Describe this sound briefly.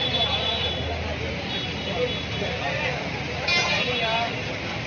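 Outdoor street crowd: many voices talking and calling over each other, with high toots sounding several times. Three sharp bangs punctuate it.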